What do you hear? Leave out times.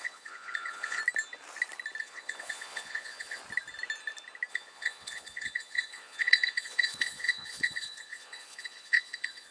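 Small metal bells jingling without a break, their ringing pulsing unevenly as the bells are shaken.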